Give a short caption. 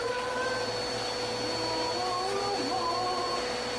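Vacuum cleaner running steadily through a hose attachment, its motor giving a constant whine, as it sucks crumbs off a fabric couch seat.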